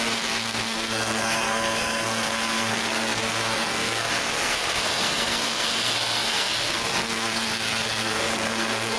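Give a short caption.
Motor and propeller of a Multiplex EasyCub RC model plane, recorded by the camera on board: a loud, distorted buzz buried in wind rush. Its pitch shifts several times as the throttle changes.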